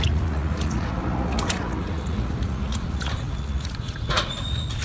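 Water sloshing and dripping in a large steel basin as a baby monkey's wet fur is rubbed and rinsed by hand, with scattered small splashes and clicks.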